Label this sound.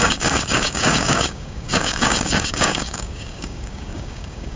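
scraping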